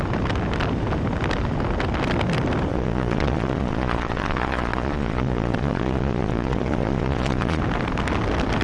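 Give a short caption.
Loud, steady wind buffeting on the microphone from riding a Vespa VXL 125 scooter at full speed, about 80 to 95 km/h, with the scooter's running underneath it.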